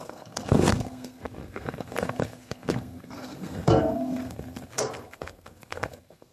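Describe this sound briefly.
Handling noise from a phone being moved close to its microphone.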